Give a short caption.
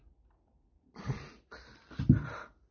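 A man puffing and grunting with effort as he does push-ups, forcing out short breaths.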